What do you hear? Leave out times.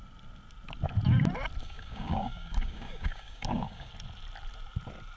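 Muffled underwater sound picked up by an action camera in its waterproof housing.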